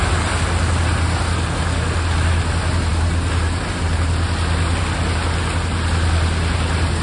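Tour boat's engine running at a steady low drone while under way, over a continuous rushing hiss of water and wind.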